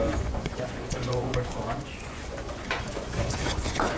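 Indistinct, quiet talk and murmuring voices in a lecture room, with low room hum.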